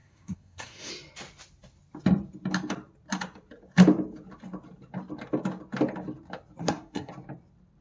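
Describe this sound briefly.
Hands handling a plastic horn speaker and its mount against a car's metal inner wing: scattered light clicks and taps.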